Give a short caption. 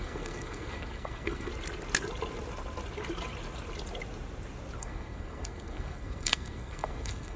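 Water poured from a bamboo tube into a clay cooking pot, trickling and dripping. Scattered sharp clicks and knocks run through it.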